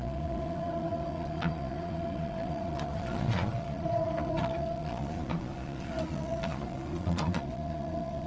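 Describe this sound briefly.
JCB 3DX backhoe loader working, its diesel engine running under a steady high whine while the backhoe arm digs into the soil heap. Several sharp clanks sound as the bucket and boom linkage move.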